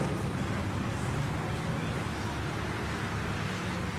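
Car engines idling with a steady low drone.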